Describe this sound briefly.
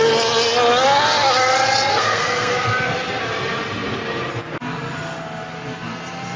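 Formula 1 cars' 1.6-litre V6 turbo-hybrid engines passing one after another on a wet track.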